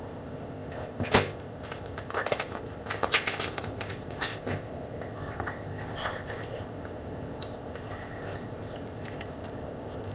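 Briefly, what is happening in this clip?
Kitchen clatter of cookware being handled.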